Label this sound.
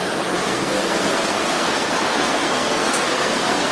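street crowd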